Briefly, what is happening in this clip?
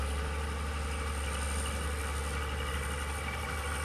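Diesel hydraulic excavators working: a steady engine drone with a high whine that slowly rises and falls, and a few sharp knocks as the bucket works the earth.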